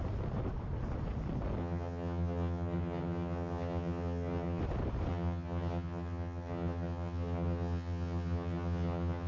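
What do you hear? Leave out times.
Steady wind buffeting on the microphone of a camera on a moving car, over the car's road and tyre noise.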